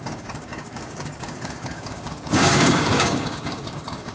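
John Deere two-cylinder tractor engine running steadily at low speed. About two and a half seconds in, a loud burst of noise lasts under a second and then fades.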